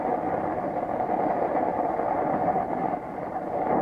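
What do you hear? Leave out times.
Brazing torch flame hissing steadily on a copper refrigerant joint while a brazing rod is fed in.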